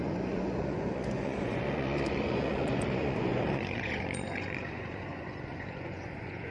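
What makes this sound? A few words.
engine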